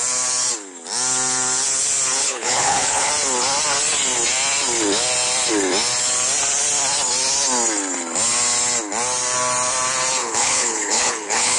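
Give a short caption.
Radio-controlled 4WD off-road buggy's motor revving hard, its high-pitched whine rising and falling in pitch over and over as the car is driven fast over dirt.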